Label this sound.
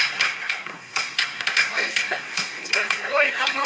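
air hockey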